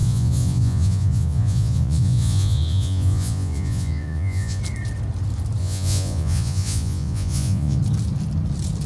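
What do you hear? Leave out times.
Outdoor ambience: a steady low rumble with faint bird chirps now and then, and scattered light clicks and rustles.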